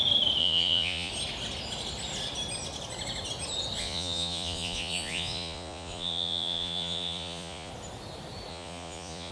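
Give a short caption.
Eurasian three-toed woodpecker nestlings begging from inside the nest hole.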